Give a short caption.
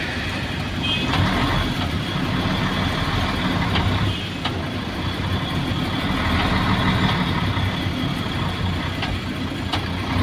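Isuzu Giga truck's 6WA1 six-cylinder diesel engine running steadily while the truck is driven, heard from inside the cab.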